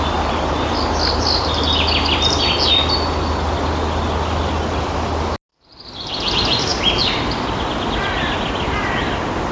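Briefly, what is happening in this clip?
Outdoor ambience: small birds chirping in short, repeated calls over a steady rushing background with a low hum.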